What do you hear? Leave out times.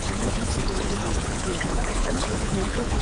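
Water pouring and trickling in a steady, unbroken stream.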